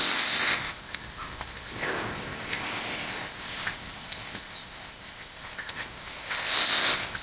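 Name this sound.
elephant foraging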